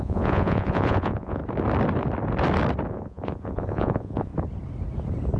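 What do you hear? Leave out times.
Heavy, gusty wind buffeting a phone microphone while moving fast along a road.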